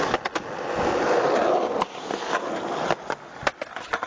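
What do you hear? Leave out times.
Skateboard wheels rolling over concrete, with sharp clacks of the board popping and landing; the sound breaks off briefly a few times between takes.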